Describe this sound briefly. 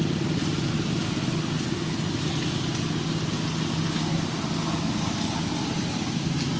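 A steady low engine hum from a vehicle, slowly fading.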